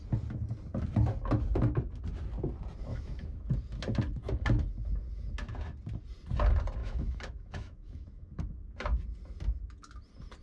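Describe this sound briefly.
Hands working clear braided PVC hose and plastic fittings around a washdown pump: rustling and knocking handling noise with scattered clicks.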